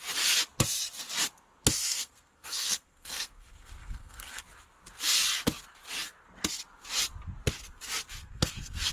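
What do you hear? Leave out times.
Expanded polystyrene insulation board being rubbed and scraped in many short, quick strokes, with sharp clicks among the first strokes.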